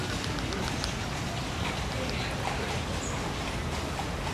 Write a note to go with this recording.
bird life in an old pine tree, Schonbrunn park